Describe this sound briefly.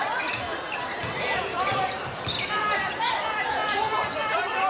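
Live basketball game sound in an echoing gym: the ball bouncing on the hardwood court, sneakers squeaking, and a steady din of crowd voices and shouts.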